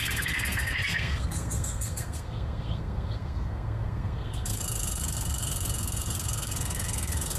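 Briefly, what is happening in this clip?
Nature ambience of birds chirping over a steady low rumble and a steady high hiss.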